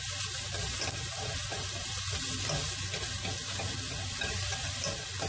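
Shallots and garlic sizzling in a little olive oil in a stainless steel pot while being stirred, with a few sharp clicks of the stirring utensil against the pot, the loudest about four and a half seconds in.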